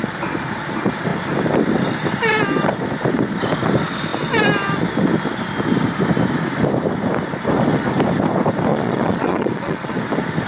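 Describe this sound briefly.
Heavy oilfield machinery running steadily, with irregular clanks and knocks. There are four short high-pitched squeals or hisses.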